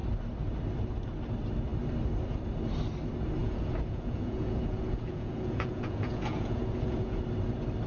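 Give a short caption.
Cabin noise of a Boeing 747-400 rolling out on the runway after landing: a steady low rumble from the wheels and engines with a steady hum.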